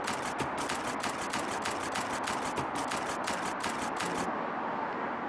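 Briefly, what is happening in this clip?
Typewriter keystrokes clacking one at a time over a steady hiss.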